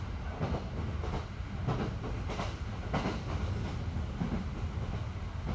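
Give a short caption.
JR 209 series electric train running at speed, heard from inside the carriage: a steady low rumble with frequent clicks of the wheels passing over rail joints.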